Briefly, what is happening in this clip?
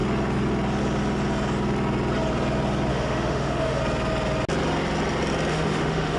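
Tractor engine running steadily under way.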